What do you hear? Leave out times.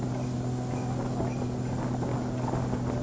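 Speedboat engine running steadily at speed, with water rushing past the hull.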